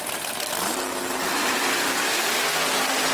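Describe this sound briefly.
Two drag race cars, a Camaro and an S10 pickup, running loudly at the starting line.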